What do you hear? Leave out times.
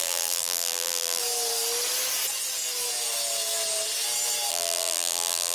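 Angle grinder with a carving disc cutting into wood.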